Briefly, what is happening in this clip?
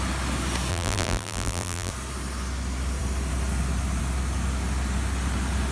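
Cummins diesel engine of an Ingersoll Rand 750 cfm portable air compressor running steadily.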